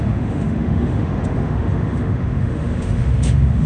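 Steady low rumble of road traffic, car engines and tyres on the road, swelling slightly toward the end.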